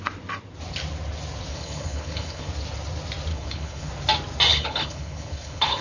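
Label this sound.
kitchen cooking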